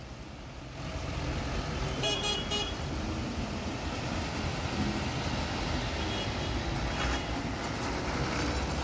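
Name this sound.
tractor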